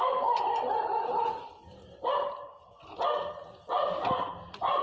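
A voice calling out five times: one long call, then four short ones.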